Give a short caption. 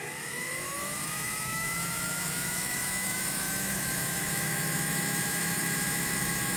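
A 220 V universal (mixer/drill) motor with a drill chuck, running off a 12 V battery.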